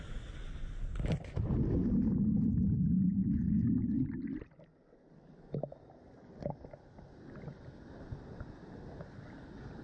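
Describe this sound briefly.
Water splashing and rushing.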